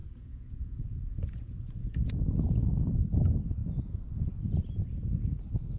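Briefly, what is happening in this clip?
Water sloshing against a bass boat's hull.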